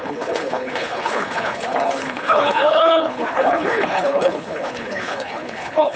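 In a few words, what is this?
crowd voices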